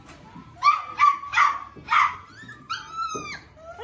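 Cavapoo puppies barking in high, sharp yips: four quick barks in the first half, then a longer, drawn-out wavering yelp about three seconds in.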